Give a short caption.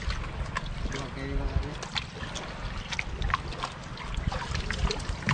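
Water splashing and sloshing as a net full of small fish is hauled by hand in shallow water, the trapped fish thrashing at the surface in many short splashes, with a low rumble underneath.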